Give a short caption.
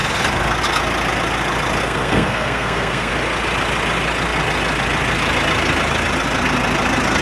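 Steady rushing noise.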